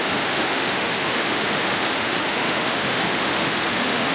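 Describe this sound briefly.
A waterfall rushing steadily: an even, unbroken hiss of falling water.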